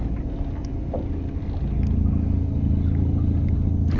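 A boat motor's steady low hum that gets a little louder about halfway through. A single sharp click comes near the end.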